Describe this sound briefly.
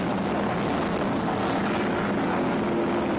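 Motorboat engines running steadily under a loud rushing noise of wind and water.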